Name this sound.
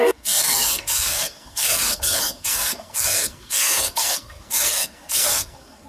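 spray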